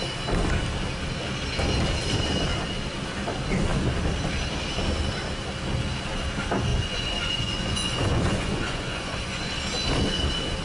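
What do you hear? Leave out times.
Ikoma Cable funicular car running on its track, heard from inside the car: a steady low rumble, with brief high squeals that come and go and scattered knocks.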